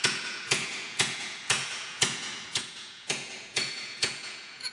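Hammer striking a steel drift punch against a rusted brake pin in an Allis Chalmers C tractor's cast-iron rear axle housing, about two blows a second with a short metallic ring after each, nine in all, then a couple of lighter taps near the end. The stuck pin has broken loose and is starting to move.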